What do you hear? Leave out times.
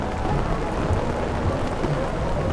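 Steady rain on a city street: an even hiss of rain and wet pavement over a low rumble, with faint voices of passers-by in the background.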